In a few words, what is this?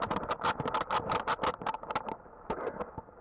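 clapping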